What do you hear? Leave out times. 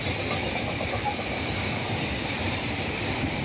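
Container train's wagons rolling past at speed: a steady rumble and clatter of wheels on rail with a high ringing squeal.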